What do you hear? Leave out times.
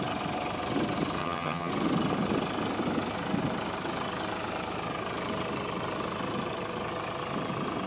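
Tractor diesel engine running steadily, its pitch wavering only slightly.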